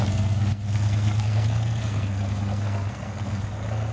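Ford pickup's 351 high-output V8 running through a new MagnaFlow muffler as the truck pulls away: a deep, steady exhaust note that fades in the last second or so as it drives off.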